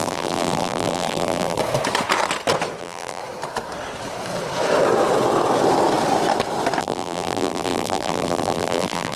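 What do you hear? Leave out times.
Skateboard urethane wheels rolling on concrete and asphalt, the rolling noise swelling and fading over several runs, with many sharp clacks as the board pops and lands.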